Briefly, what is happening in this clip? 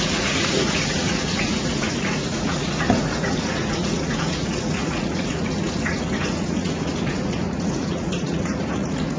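Breaded shrimp deep-frying in a pot of hot oil, a steady sizzle, while a slotted spoon lifts the pieces out.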